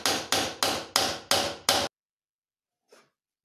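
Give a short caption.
Repeated knocks on wood from handwork on a wooden block.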